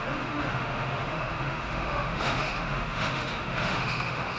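Steady low rumble of a vehicle engine running, with three short sharp knocks about halfway through.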